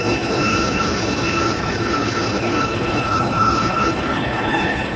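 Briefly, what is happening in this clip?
Steady drone of workshop machinery: a continuous rumble with a few held whining tones on top.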